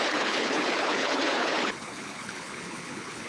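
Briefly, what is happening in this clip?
The West Fork of the Gila River flowing, a steady rush of water.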